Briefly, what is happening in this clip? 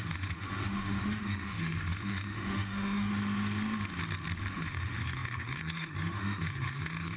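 Rally car engine running hard.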